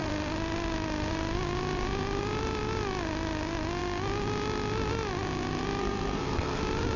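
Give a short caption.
KTM 950 Adventure's V-twin engine running under way on a gravel track, its note rising and falling with the throttle several times, over a steady low rumble.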